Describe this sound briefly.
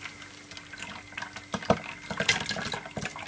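Metal spoon stirring juice in a mesh strainer, scraping against the mesh to push the pulp-thick juice through.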